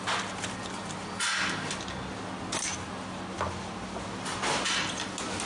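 Hand tools and metal fittings being handled on the cylinder head of a diesel engine during a compression test: scattered light clicks and clatters, as the compression tester is moved on to the next cylinder, over a faint steady hum.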